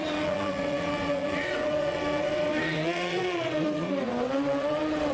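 Two sport motorcycle engines held at high revs side by side. About halfway through the pitch dips and climbs again, then rises steadily as the bikes launch and pull away in wheelies.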